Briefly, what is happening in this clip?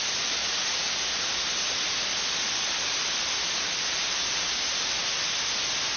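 A steady, even hiss of recording noise with no other sound in it.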